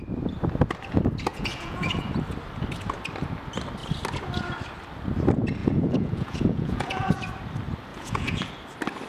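Tennis ball struck by rackets and bouncing on a hard court during a rally, a few sharp hits heard through heavy wind noise on the microphone, with spectators' voices now and then.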